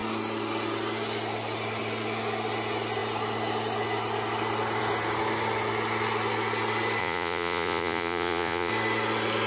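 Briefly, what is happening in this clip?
Gas-powered backpack leaf blower running at steady throttle: a constant engine drone over the rush of air from the nozzle.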